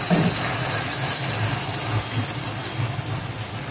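Tomato-onion masala sizzling in a pan, the sizzle slowly dying away once the gas flame has been turned off.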